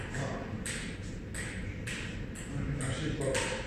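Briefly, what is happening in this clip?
Table tennis rally.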